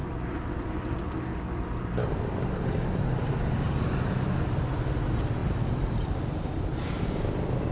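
Steady rush of wind on a GoPro microphone, mixed with tyre and road noise from a moving bicycle, heaviest in the low rumble; it turns fuller and louder about one and a half seconds in.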